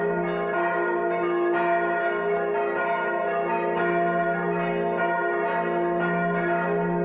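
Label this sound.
church bells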